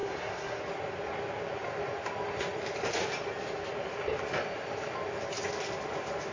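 A few knocks and clicks from hands and a knife working garlic at a cutting board, the loudest about three seconds in, with two smaller knocks just after, over a steady hum.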